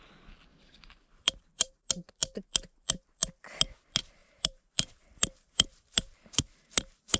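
A hammer driving a tent peg into the ground: a steady run of sharp blows, about three a second, each with a brief ring, starting about a second in.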